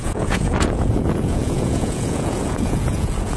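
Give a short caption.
Riding noise on a moving motorcycle: wind buffeting the phone's microphone over the running engine, steady throughout.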